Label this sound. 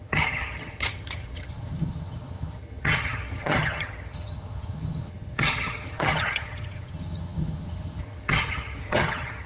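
air pistol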